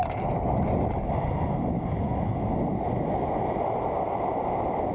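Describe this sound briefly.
Wind noise from air rushing over a pole-held camera's microphone as the riders free-fall and swing through the canyon.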